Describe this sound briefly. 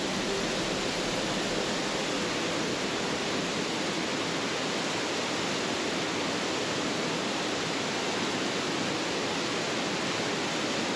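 Waterfall rushing steadily, with the water cascading over the boulders below it: a loud, even rush without a break.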